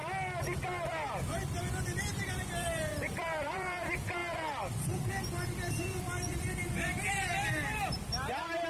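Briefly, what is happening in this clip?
An amplified voice carries on without a break through the loudspeaker horns. Under it runs the steady low hum of many scooter and motorcycle engines.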